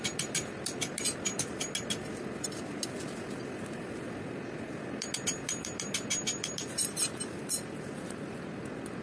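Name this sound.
tool strikes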